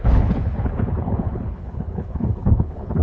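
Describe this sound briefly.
Thunder: a low rumble builds.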